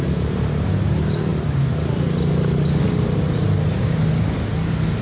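Longtail boat engine running at a steady speed, a continuous low drone.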